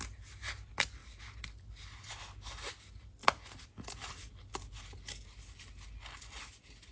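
Paper scrapbook pockets being torn by hand along their perforations: faint small crackling ticks and rips, with sharper snaps about a second and a half and three and a half seconds in.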